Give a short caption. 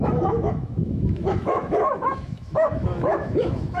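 Several dogs barking and yipping over and over in short calls.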